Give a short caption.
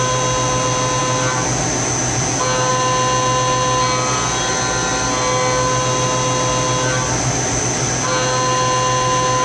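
SYIL X7 CNC mill's spindle running with a steady high whine while a small end mill cuts a metal clamp jaw.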